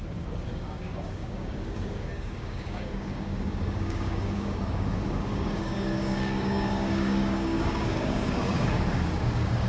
Schönenberg - Motorradtreff, Parkplatz / bikers place, parking
21.05.2009 beliebter rastplatz für motorradfahrer, insb. an wochenenden und feiertagen
popular resting place for bikers, esp. on weekends and holidays